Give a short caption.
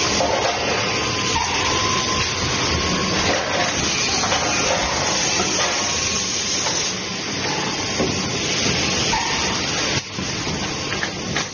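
Automatic PET stretch blow moulding machine running: a steady hiss of compressed air over mechanical noise, with a few sharp clicks.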